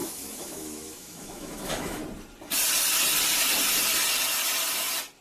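Compressed air hissing loudly from the streetcar's pneumatic system for about two and a half seconds, then cutting off suddenly. Before it comes a low rumble and a single sharp clunk about one and a half seconds in.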